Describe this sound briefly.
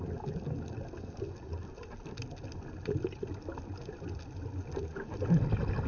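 Scuba regulator breathing heard underwater.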